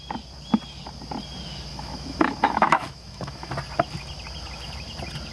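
Plastic parts of a poultry bell waterer clicking and knocking as they are handled and fitted together: scattered light clacks, with a busier cluster about two to two and a half seconds in. Under them runs a steady, high insect chorus.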